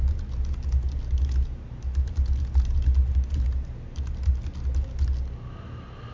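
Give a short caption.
Typing on a computer keyboard in quick bursts of keystrokes.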